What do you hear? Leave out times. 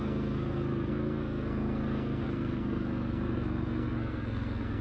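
ATV engine running under changing throttle on a muddy trail.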